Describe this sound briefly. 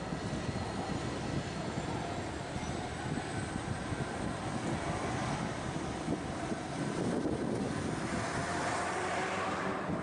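EMD GP50 diesel locomotive pulling a train of covered hoppers around a curve: the engine runs under load while steel wheels squeal against the rail in thin, drawn-out tones.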